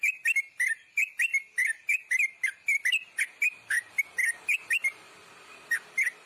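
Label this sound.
bulbul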